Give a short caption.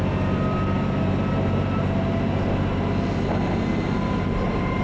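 Cabin running sound of a JR KiHa 11 diesel railcar: a steady low engine drone, with a thin whine that slowly rises in pitch as the car runs.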